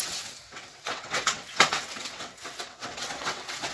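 Handling noise: rustling and light knocks as things are picked up and moved about, with one sharper knock a little under two seconds in.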